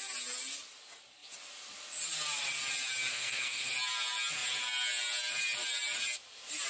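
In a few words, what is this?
angle grinder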